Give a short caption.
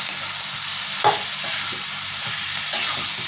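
Stir-fry of bitter melon, egg and anchovies sizzling steadily in an aluminium wok.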